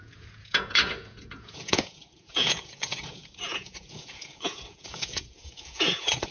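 Hand socket ratchet with a 15/16 socket working a leaf-spring U-bolt nut: metal clinks as the socket goes onto the nut, then irregular runs of ratchet clicks as the handle is swung back and forth.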